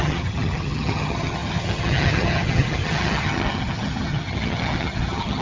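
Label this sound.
wind and waves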